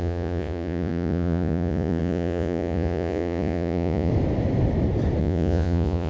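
Surf crashing against lava rocks: a steady low rumble of breaking waves, with wind buffeting the microphone.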